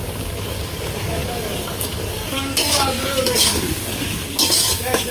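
Vegetables sizzling as they are sautéed in a cooking pan, with a metal spatula scraping and clinking against the pan in several strokes from about two and a half seconds in.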